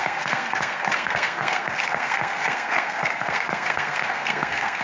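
Audience applause: many hands clapping steadily, with the panel at the table joining in.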